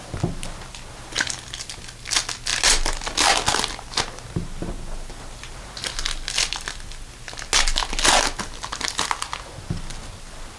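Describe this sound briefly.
Foil trading-card pack wrappers, 2017-18 Panini Prizm basketball, being torn open and crinkled by hand.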